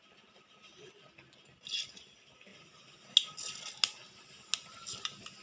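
Mustard seeds dropped into hot oil in a pan, crackling and popping with sharp irregular snaps from about three seconds in.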